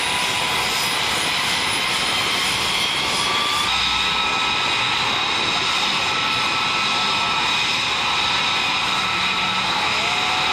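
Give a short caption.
F-22 Raptor's twin turbofan engines running on the ground, a steady loud rush with a high-pitched whine of several tones.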